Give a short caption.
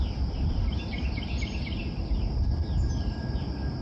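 Woodland ambience: a steady high insect drone, with birds calling in runs of quick repeated chirps several times. Irregular low rumbles come and go and are the loudest sounds.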